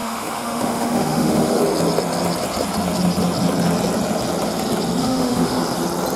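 Piko BR 82 model steam locomotive running steadily along the track, its small electric motor humming over the rolling of its wheels on the rails.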